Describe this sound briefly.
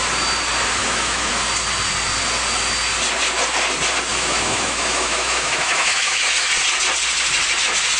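Pet grooming blow dryer blasting a steady hiss of air over a wet dog's coat.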